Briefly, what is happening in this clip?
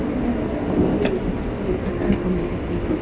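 Electric floor fan running steadily close to the microphone: an even low rumble with a few faint clicks.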